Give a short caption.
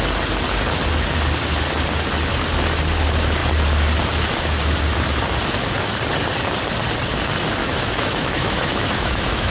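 Steady rain, a dense even patter, with a few low rumbles.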